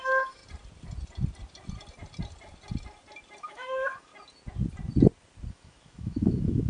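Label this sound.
handling noise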